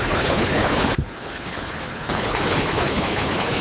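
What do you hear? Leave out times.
Whitewater of a river rapid rushing loudly and steadily.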